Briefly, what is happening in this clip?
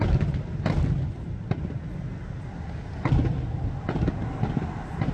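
Aerial fireworks shells bursting overhead in an irregular series of a dozen or more sharp bangs.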